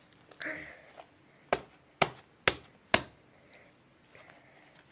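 Slime being squeezed and slapped between the palms, giving four sharp pops or snaps about half a second apart.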